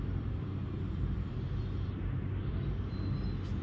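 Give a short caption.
Steady low background rumble.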